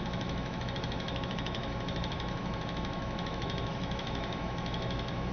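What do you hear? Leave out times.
Ashford Elizabeth 2 spinning wheel running steadily as it is treadled, a continuous mechanical whir with fine fast ticking and a thin steady tone through it.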